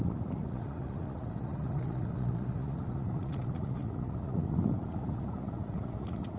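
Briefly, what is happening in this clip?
Wind rumbling on the microphone.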